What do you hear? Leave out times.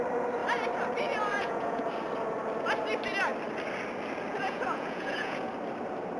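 Steady rushing noise of movement over snow.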